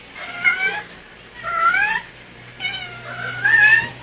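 Stray cats meowing: about four meows in a row, several of them rising in pitch.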